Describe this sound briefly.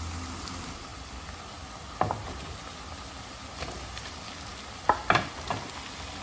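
Food sizzling as it fries in a pan.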